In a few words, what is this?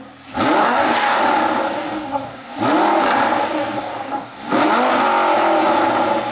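car exhaust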